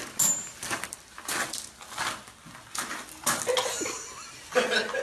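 Men laughing in short, breathy bursts, with a brief voiced chuckle near the end.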